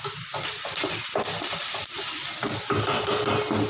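Chopped onions sizzling in hot oil in a non-stick kadai, stirred with a wooden spatula that scrapes and taps against the pan many times.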